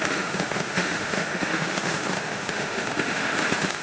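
Ground fountain firework spraying sparks: a steady hiss with fine crackling throughout.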